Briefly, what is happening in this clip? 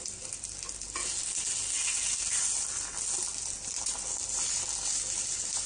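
Egg paniyaram frying in oil in a paniyaram pan, a steady sizzle, with scattered clicks and scrapes of a metal utensil against the pan as the paniyarams are turned over.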